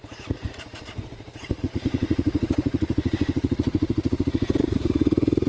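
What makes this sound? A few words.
motorcycle engine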